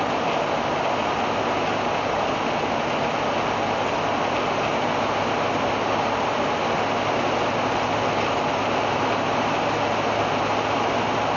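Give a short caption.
Steady driving noise of a 1985 Hobby 600 motorhome on a Fiat Ducato base cruising at about 95 km/h: an even rush of road and wind noise over a constant low engine drone.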